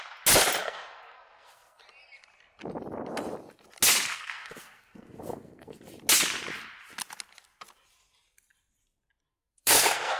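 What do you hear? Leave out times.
Rifle fired repeatedly at feral hogs: about ten sharp shots, each trailing off.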